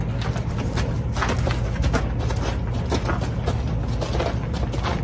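A horse walking on sandy ground: irregular soft hoof steps as it moves around its handler, over a steady low rumble.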